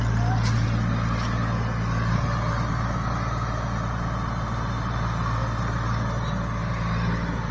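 Eicher 4WD tractor's diesel engine running steadily with a low hum as it works the field, pulling a rear-mounted implement.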